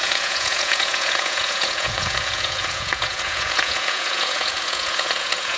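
A chuck roast sizzling as it sears in hot ghee in an Instant Pot on the sauté setting: a steady crackling hiss with small pops, and one sharp click about two and a half seconds in.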